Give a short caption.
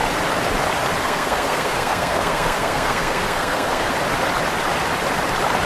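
Small waterfall tumbling over rock ledges: a steady, even rush of water.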